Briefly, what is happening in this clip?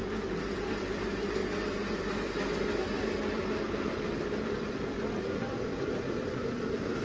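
Tractor-driven flour mill and oil expeller running steadily: a constant loud mechanical hum with a fast, even engine beat underneath.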